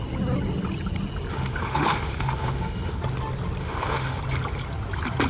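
Shallow muddy water splashing and sloshing as legs wade and hands grope through it, with a few louder splashes about one and a half seconds in, past the middle and near the end, over a steady low rumble.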